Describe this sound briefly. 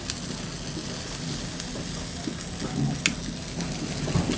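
Bungeoppang batter sizzling in hot fish-shaped molds, a steady hiss with a few light metal clicks and knocks spread through it.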